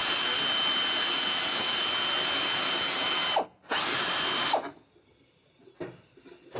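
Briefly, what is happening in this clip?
Pneumatic (air) ratchet running on a bolt in three runs, a steady hiss with a thin high whine.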